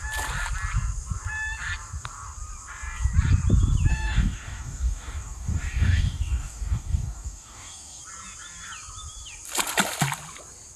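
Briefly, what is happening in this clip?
Domestic fowl calling over and over, many short calls.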